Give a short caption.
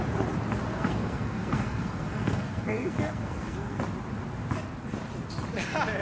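Distant voices of basketball players calling out during a pickup game, with a few sharp knocks of a ball bouncing on the asphalt, over a steady low rumble.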